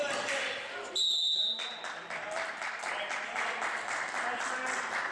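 Referee's whistle blown once, a short shrill blast about a second in, stopping play, over spectators' chatter and a basketball bouncing on the gym floor.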